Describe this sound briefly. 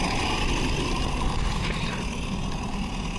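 Garden-scale model train running along track, a steady mechanical running noise with a few sharp clicks.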